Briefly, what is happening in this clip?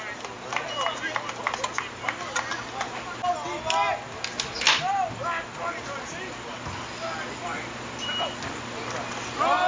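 Indistinct shouting and calling from players and people on the sideline during an outdoor football game, voices overlapping throughout.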